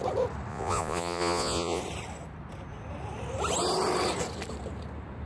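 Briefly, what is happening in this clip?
Losi DBXL-E 2.0 1/5-scale electric RC buggy making fast passes across grass, its brushless motor whining and rising in pitch as it accelerates, with the tyres tearing through the turf.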